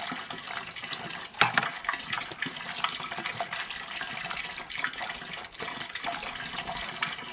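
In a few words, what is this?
water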